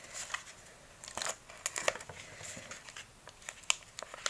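Plastic packaging and tissue paper crinkling and rustling in handling hands, in short irregular crackles.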